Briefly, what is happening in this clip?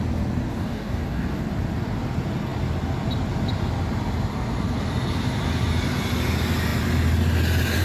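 Road traffic running steadily.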